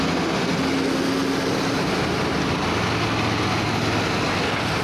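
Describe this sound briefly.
A procession of farm tractors driving past one after another at low speed.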